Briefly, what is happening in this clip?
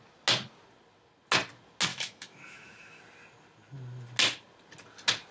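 Plastic snap clips of an HP Pavilion G7 laptop's screen bezel popping loose one after another as the bezel is pried off by hand.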